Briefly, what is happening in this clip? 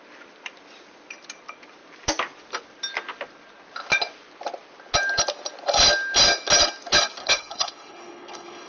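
Plastic lab equipment being handled on a bench: scattered clicks and knocks.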